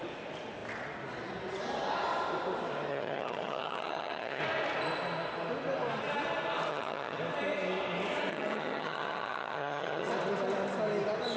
Carrer dAlmoines, Bellreguard, Valencia, Spain - Partida de Pilota
Recorded on the internal mics of a Zoom H2n.
The last few minutes of a match of Pilota.